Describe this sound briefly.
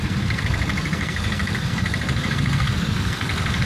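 Auto rickshaw's small engine running steadily with a fast, even pulse, heard from inside the rickshaw's passenger compartment.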